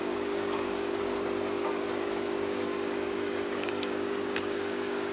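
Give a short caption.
Steady electrical hum with an even hiss over it, from aquarium equipment running.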